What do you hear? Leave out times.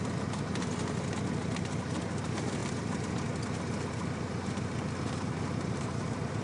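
Single-engine Cessna's piston engine and propeller running at low power as heard inside the cabin.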